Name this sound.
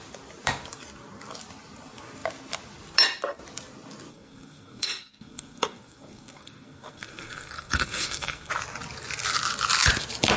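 pouring liquid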